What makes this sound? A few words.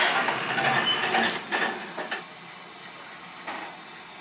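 steam locomotive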